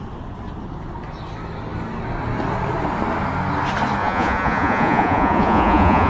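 Road traffic: a car passing, its engine and tyre noise swelling over the second half and loudest near the end, over a low outdoor rumble.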